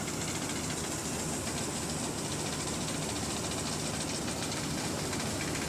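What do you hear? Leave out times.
Preet 987 combine harvester running: a loud, steady drone of its diesel engine and threshing machinery.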